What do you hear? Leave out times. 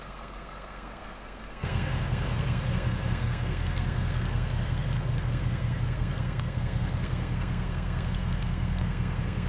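Ford 6.7 Powerstroke diesel pickup engine running steadily at idle.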